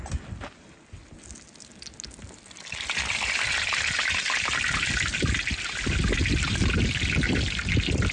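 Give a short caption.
Hot oil sizzling and crackling as large chebureks deep-fry in a wide pan.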